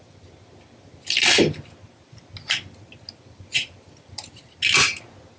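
Paper banknotes rustling as fingers leaf through a stack of US dollar bills: four short flicks with near silence between them.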